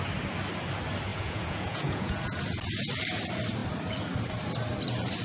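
Steady outdoor background noise, an even hiss with no clear event, and a brief click about two and a half seconds in.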